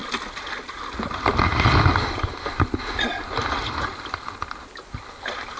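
Scattered knocks and clicks of handling in a fishing boat, with a heavier thump about two seconds in.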